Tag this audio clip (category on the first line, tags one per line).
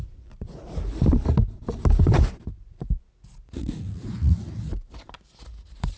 Sound effects > Objects / House appliances
bill
H5
note
XY
Zoom-H5